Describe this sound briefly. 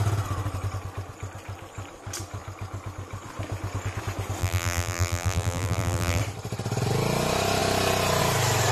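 Hero motorcycle engine running.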